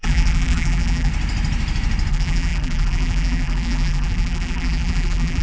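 An engine idling steadily, a low sound made of fast, even pulses.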